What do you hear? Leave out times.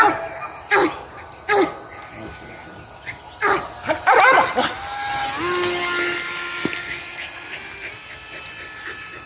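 Dog barking.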